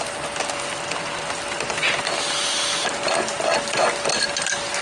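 Hand rivet tool setting a new crush rivet in a car's rear wing end plate: a quick run of sharp clicks and snaps in the second half.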